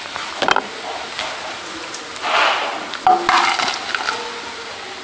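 Wire skimmer scraping and clinking against a kadai while scooping fried bitter gourd slices out of hot ghee, with a faint sizzle of the oil underneath. Sharp metal knocks come a little under a second in and twice about three and a half seconds in, with a scraping rustle between them.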